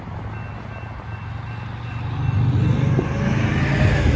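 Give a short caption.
Road vehicles driving past a railroad grade crossing.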